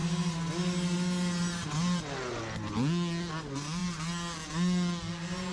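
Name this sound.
dirt bike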